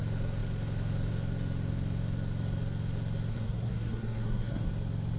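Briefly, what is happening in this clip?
Harley-Davidson touring motorcycle's V-twin engine running at a steady pace while riding, heard from the rider's helmet with a steady rush of wind and road noise.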